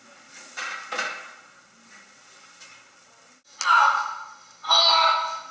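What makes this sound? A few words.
human voice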